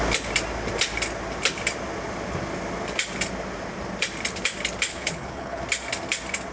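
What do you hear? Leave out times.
Irregular sharp clicks and taps, some in quick clusters, over a steady low hum.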